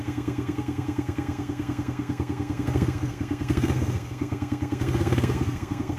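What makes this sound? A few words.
motorcycle exhaust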